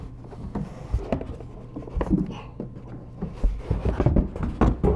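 A portable power station being lifted out of its snug cardboard shipping box: irregular scraping, rubbing and knocks of the unit against the cardboard, sparse at first and busier from about two seconds in.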